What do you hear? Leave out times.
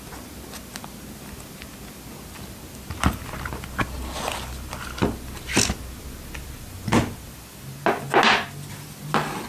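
Hard objects handled and set down on a workbench: cast epoxy resin handle scales and their mold, giving about a dozen scattered clicks and knocks.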